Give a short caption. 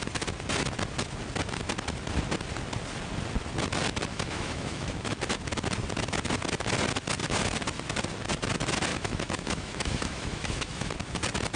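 Dense, irregular crackling and rattling inside a semi-truck cab, over the low rumble of its running engine.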